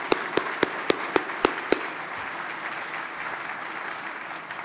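Audience applauding, with one person's loud hand claps close to the podium microphones about four times a second for the first two seconds. The applause then carries on more evenly and fades out near the end.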